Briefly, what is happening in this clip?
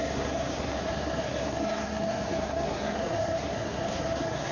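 Steady running noise of paper-mill wood-handling machinery: chain conveyors and their geared drive motors give a constant whine over a low hum, with a few faint knocks.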